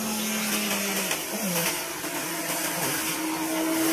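Dump truck with its bed raised, tipping a load of gravel, with a steady rushing noise of gravel pouring out and the truck's engine running underneath. The engine note shifts about one and a half seconds in and holds higher after that.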